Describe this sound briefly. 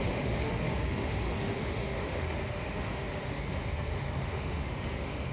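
Container flatcars of a long freight train rolling past close by.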